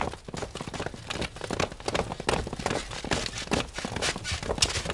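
Many people's quick running footsteps on a hard street, sedan-chair bearers hurrying along, with a heavier thump near the end.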